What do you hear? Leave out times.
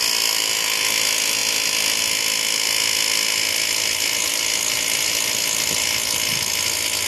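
Electric drill boring a hole through a masonry wall.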